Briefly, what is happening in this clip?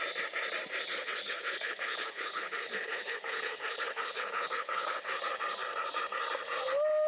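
LGB garden-scale model trains running on outdoor track with a fast, continuous rattle of wheels and motor.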